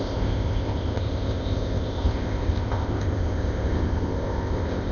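Steady low drone of a 1959 26-foot steel trawler's inboard engine running under way, heard from inside the wheelhouse.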